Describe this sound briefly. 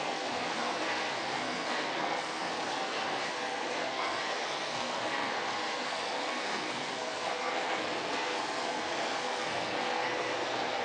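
Steady running noise of factory machinery by an autoclave's roller-conveyor loading line.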